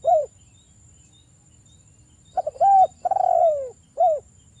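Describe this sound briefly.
Spotted dove cooing. A short phrase of three or four notes.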